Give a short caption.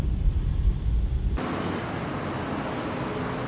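Muffled low rumble of a car heard from inside its cabin in city traffic.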